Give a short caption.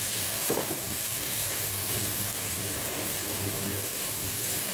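Shredded cucumber sizzling in a hot oiled wok as it is stir-fried at high heat.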